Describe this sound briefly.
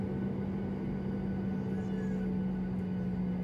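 Jet airliner's engines heard from inside the cabin, a steady hum with a whine above it.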